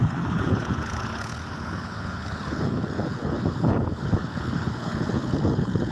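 Farm tractor's diesel engine running steadily under a rough, uneven noise.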